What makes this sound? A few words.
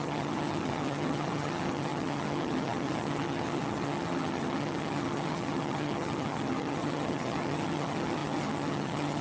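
rain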